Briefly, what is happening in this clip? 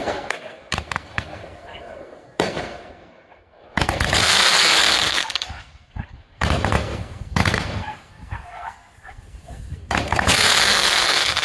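Fireworks display: a rapid, irregular series of bangs as shells and comets launch and burst.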